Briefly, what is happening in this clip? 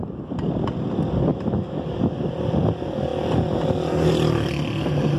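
Wind rumbling on the microphone of a moving rider, with road traffic around him.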